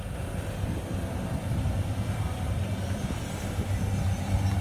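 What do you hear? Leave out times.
Skid steer engine running steadily as the machine drives across dirt.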